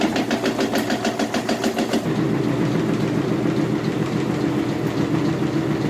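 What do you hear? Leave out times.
Kuppet portable mini washing machine's spin-dryer motor running.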